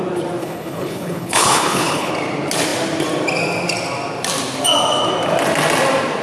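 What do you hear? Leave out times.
Badminton rackets striking a shuttlecock in a fast doubles rally, with a series of sharp cracks.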